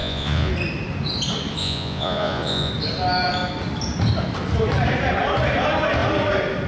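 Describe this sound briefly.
A basketball bouncing repeatedly on a hardwood gym floor as it is dribbled, with short high sneaker squeaks, echoing in a large gym.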